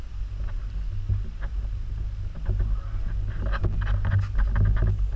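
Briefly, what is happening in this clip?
Steady low rumble of wind and handling noise on a moving camera's microphone.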